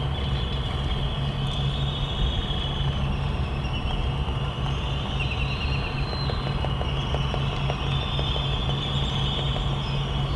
United States Minor Outlying Islands - Laysan albatross soundscape ...
Sand Island ... Midway Atoll ... soundscape ... laysan albatross ... white terns ... black noddy ... bonin petrels ... Sony ECM 959 one point stereo mic to Sony Minidisk ... background noise ...